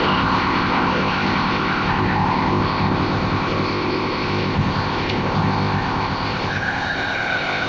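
LiuGong wheel loader running steadily as it tips its bucket and lowers it, with a high whine over the engine note.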